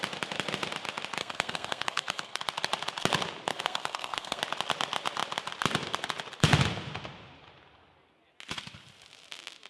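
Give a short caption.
Ground-level fireworks batteria.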